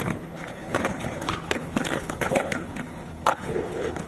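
Skateboard wheels rolling on concrete, with a series of sharp clacks from the board hitting the ground; the loudest clack comes about three and a half seconds in.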